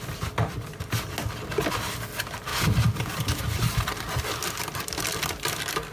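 Foam packing blocks scraping against a cardboard box and a clear plastic bag crinkling as a bench multimeter is lifted out of its packaging, with scattered clicks and a dull thump about two and a half seconds in.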